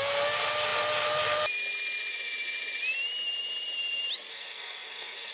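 Cordless drill boring a pilot hole through a metal mirror-mounting rail with a small bit: a steady high whine that rises in pitch as it starts and steps up twice in pitch later on.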